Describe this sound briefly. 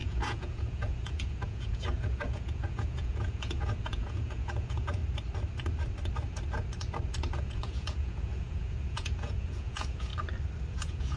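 Plastic razor-blade scraper working old battery adhesive off the aluminum case of a MacBook Pro: an irregular run of light clicks and scratches, with a few sharper ticks.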